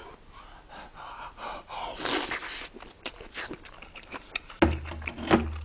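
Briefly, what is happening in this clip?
A man breathing in and out through his mouth as he eats a mouthful.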